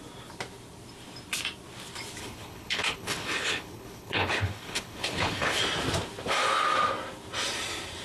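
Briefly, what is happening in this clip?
Scattered short hisses and small clicks as a glass cologne bottle is handled and sprayed onto the wrist, with breaths in between.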